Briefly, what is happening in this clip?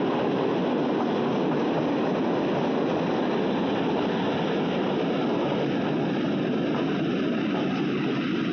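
Freight train's open wagons rolling past on the rails.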